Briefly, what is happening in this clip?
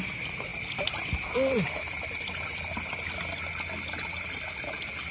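Night pond ambience: a steady high drone of night insects, with faint trickling and small splashes of water as a wire hand net is swept through the shallow pond.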